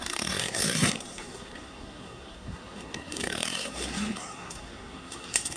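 Fluted pastry wheel rolling through a thin sheet of rolled dough in two rasping strokes, each about a second long. A short sharp click comes near the end.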